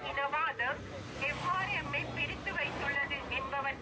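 Speech: a woman addressing a crowd in Tamil through a handheld microphone, with a low steady hum in the background.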